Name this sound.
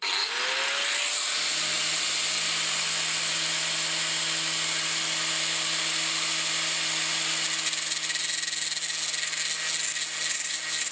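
angle grinder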